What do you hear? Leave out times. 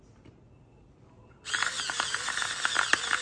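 Stainless pepper mill grinding black pepper over a small bowl of sour cream.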